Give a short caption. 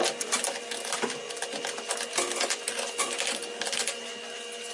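Small metal fittings and a screwdriver clicking and clinking against a chrome bicycle handlebar as clamps are fitted and tightened by hand: quick, irregular clicks in clusters, over a faint steady hum.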